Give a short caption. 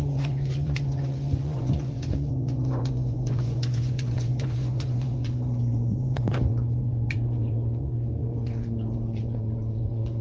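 Steady low engine drone from the boat idling, its pitch sagging slowly.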